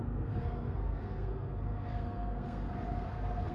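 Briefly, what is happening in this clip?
Ferry's engines running steadily, heard on board: a deep rumble with a steady whining tone over it.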